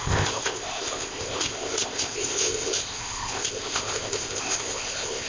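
Metal spatula clinking and scraping against an aluminium wok in irregular taps as chopped onion is stirred and sautéed in butter and oil, over a faint steady sizzle. A dove coos softly in the background.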